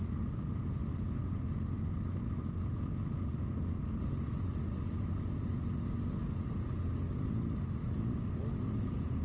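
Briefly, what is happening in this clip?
A pack of motorcycles idling together in a steady low drone.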